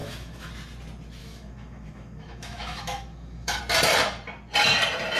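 Soft rustle of a potato cheese ball being rolled in dry breadcrumbs in a bowl, then louder clatter of crockery being handled, in two bursts near the end.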